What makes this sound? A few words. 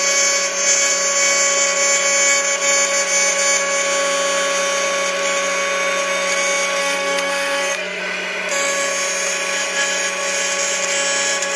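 TIG welder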